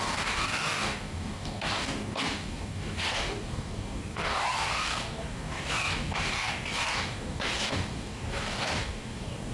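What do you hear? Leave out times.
Metal putty knife scraping two-part epoxy paste into a plaster wall crack and smoothing it.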